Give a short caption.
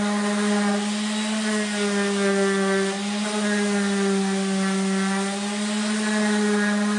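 Electric random orbital sander with coarse sandpaper running steadily on a painted board, sanding dried paint off the raised grain. Its motor hum sags and recovers in pitch as it is pressed into the wood, over a constant rubbing hiss.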